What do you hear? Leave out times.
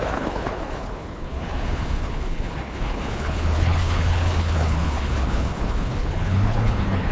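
Taxi driving through a snowstorm: a steady rush of noise over a low engine hum.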